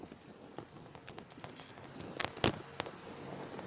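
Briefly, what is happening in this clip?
Bicycle riding over bumps, with irregular sharp clicks and knocks from the bike and the phone held loosely at its handlebar, some much louder than the rest, over a steady rushing noise.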